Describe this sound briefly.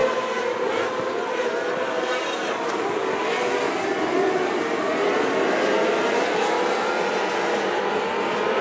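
A field of non-wing sprint cars racing on a dirt oval, many engines running at once, their pitches rising and falling as the cars come around and pass.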